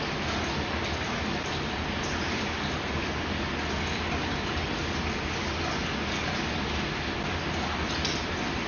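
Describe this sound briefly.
Steady hum and hiss of a fan running, with a few faint light ticks scattered through it.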